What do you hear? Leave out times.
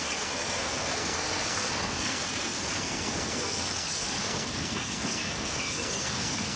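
Freight train of covered wagons rolling past. The diesel locomotives' engines hum steadily through the first part.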